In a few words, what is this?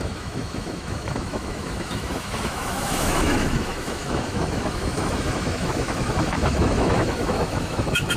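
road vehicle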